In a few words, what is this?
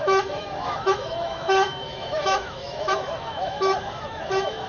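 car horn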